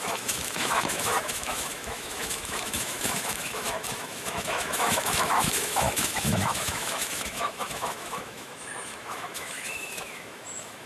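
Two Maremma sheepdogs playing on round hay bales: paws scrabbling and scuffing through the hay in quick irregular rustles, busiest around five to six seconds in. Birds chirp faintly near the end.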